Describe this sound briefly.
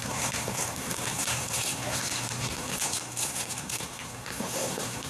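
Scissors cutting through a paper pattern pinned to fusible-backed applique fabric: a run of short, irregular snips with the paper crinkling and rustling as it is lifted and turned.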